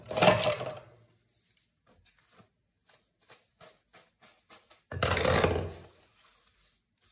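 Plastic cling film crinkling and rustling as it is pulled off the roll, cut and stretched over a bowl: two louder rustles, one near the start and one about five seconds in, with small crackles between.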